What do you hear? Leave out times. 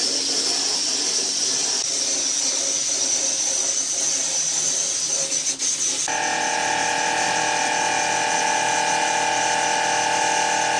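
Gravity-feed air spray gun hissing steadily as it sprays finish onto pine wood, over a steady motor hum.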